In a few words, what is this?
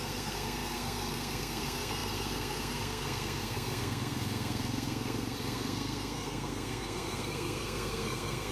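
backhoe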